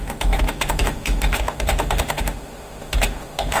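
Typing on a computer keyboard: a fast run of keystrokes for about two and a half seconds, then a short pause and a few more keystrokes.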